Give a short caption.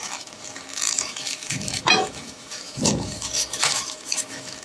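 Rolled newspaper tubes rustling and scraping against each other as they are woven over and under by hand, in short irregular bursts with a few sharp clicks.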